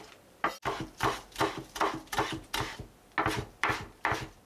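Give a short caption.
Tap water running over green onions being rinsed in a stainless-steel sink.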